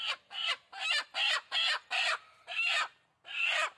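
A chicken held upside down by its legs squawking loudly in distress, about a dozen short squawks in quick succession.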